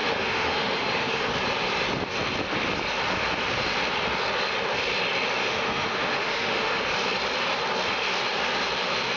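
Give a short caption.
Dash 8-Q400's Pratt & Whitney PW150A turboprop engines running steadily with the propellers turning, a thin high whine riding over the engine and propeller noise.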